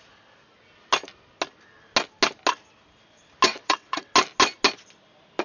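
Claw hammer driving a nail through the thin side wall of a small tin can to punch holes. About a dozen sharp metallic strikes come in quick groups of two to five.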